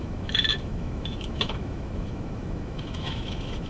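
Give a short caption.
Badger feeding at a dish.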